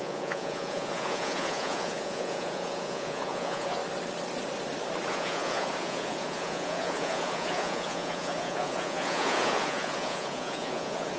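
Steady rushing noise with a faint steady hum beneath it; a louder rush swells briefly near the end.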